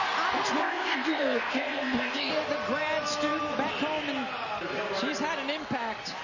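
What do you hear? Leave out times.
Basketball game sound in an arena: a ball bouncing on the hardwood and short sharp clicks throughout.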